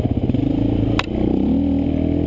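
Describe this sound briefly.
Quad's engine revving up and down under constant throttle changes, heard from on board as it is ridden over a rough dirt track.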